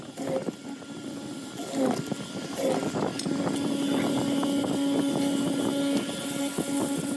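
Hollow-chisel mortising machine cutting a mortise in a wooden rail: a steady motor hum with scattered sharp knocks as the chisel works into the wood.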